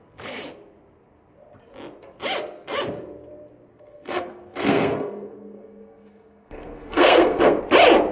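Electric drill driving screws through a caster wheel's steel mounting plate into a wooden board, run in short rasping bursts. The bursts come singly at first and grow louder and closer together over the last couple of seconds.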